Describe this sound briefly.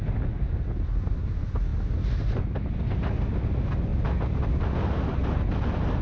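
Wind buffeting the microphone of a camera mounted outside a moving car, over a steady low rumble from the 2003 Subaru Forester on the road. Gusts of higher hiss come and go a few times.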